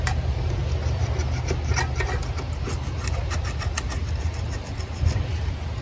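Light scraping and rubbing on a tractor's engine block deck as a scraper and hand work off old gasket residue, with scattered faint clicks over a steady low hum.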